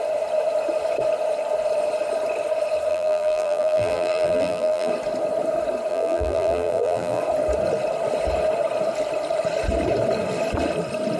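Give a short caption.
Swimming-pool water sloshing and splashing from swimmers doing laps, over a steady hum.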